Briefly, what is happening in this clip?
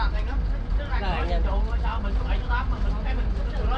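Continuous low engine and road rumble heard from inside the back of a truck.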